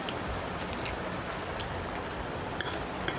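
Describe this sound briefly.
A metal fork scraping and clinking on a plate while noodles are eaten: irregular short clicks in scattered clusters over a steady background hiss.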